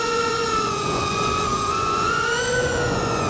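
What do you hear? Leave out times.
FPV quadcopter's brushless motors and propellers whining in one steady high tone with overtones, over a rushing hiss of airflow.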